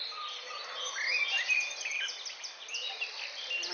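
Several songbirds singing at once, a busy layer of quick, overlapping high chirps and trills. Near the end a low, steady bumblebee buzz starts.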